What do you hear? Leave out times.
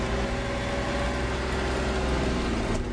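Magirus truck engine pulling away uphill through the gears of its unsynchronised gearbox. The engine note rises slowly in each gear.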